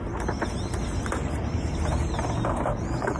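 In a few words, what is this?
plastic bag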